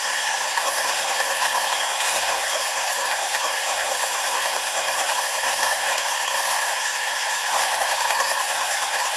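SeeMeCNC Orion delta 3D printer's stepper motors whining as the effector moves, in audio sped up tenfold, so the whine warbles rapidly up and down in pitch over a steady hiss. The warble fades a little about half a second in and comes back louder near the end.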